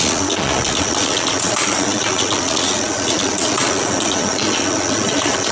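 Computer keyboard being typed on: faint, irregular key clicks as a short phrase is entered, with a few louder keystrokes among them.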